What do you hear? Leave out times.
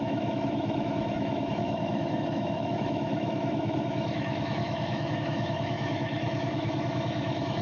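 Ride-on 7½-inch gauge miniature train running steadily along its track, with an even motor drone throughout.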